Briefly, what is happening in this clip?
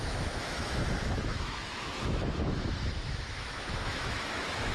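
Steady rush of a tall waterfall, about 50 m high, falling onto rock into a pool, with gusty low rumbling from wind and spray buffeting the microphone.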